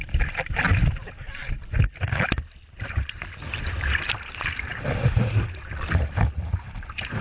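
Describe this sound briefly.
Gusty wind buffeting and water splashing against an action camera's microphone.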